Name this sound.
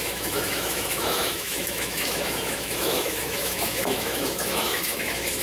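running water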